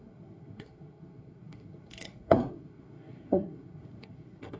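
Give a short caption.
Electrical tape being handled and pulled off its roll to wrap a wiring-harness splice: scattered small clicks and crackles.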